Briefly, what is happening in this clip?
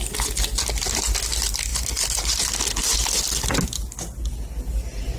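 A thin wrapper crinkling and crackling as it is pulled off a coiled USB cable.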